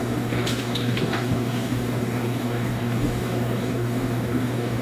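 Steady low electrical hum over a faint hiss of room noise, with a few soft brief rustles about a second in.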